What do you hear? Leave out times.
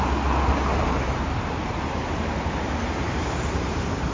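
Steady roar of city road traffic mixed with the low rumble of an Airbus A350-1000 airliner flying over at low altitude on approach to Heathrow.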